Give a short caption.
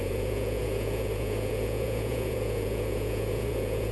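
Robin light aircraft's piston engine and propeller droning steadily, heard from inside the cockpit.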